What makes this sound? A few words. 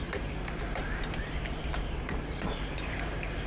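spoon and bowl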